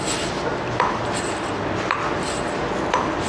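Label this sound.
crankshaft damper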